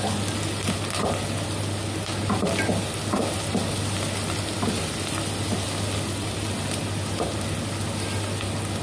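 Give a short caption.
Chopped onion and garlic sizzling as they sauté in oil in a pan, with scattered clicks of a utensil stirring against the pan.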